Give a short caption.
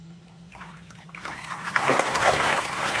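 A fishing keep net packed with crucian carp is hauled out of the water.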